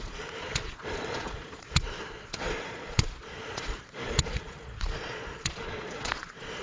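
Bicycle riding up a gravel road: tyres crunching over loose stones, with irregular sharp knocks and rattles from the bike about every half second to a second.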